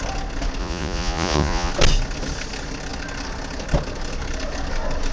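Car engine idling steadily, heard from inside the cabin, with three sharp knocks, the loudest about one and a half seconds in.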